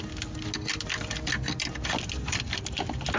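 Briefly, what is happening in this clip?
Hands unplugging the electric cooling fan's wiring connectors at the radiator: a run of irregular sharp clicks and plastic rattles over a low steady hum.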